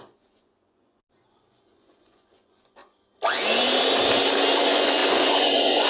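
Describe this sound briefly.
Five short, quick strokes.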